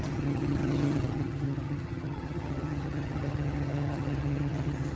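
Motor scooter engine running as a scooter passes close by, louder in about the first second, over a steady low engine rumble with a fast even pulse.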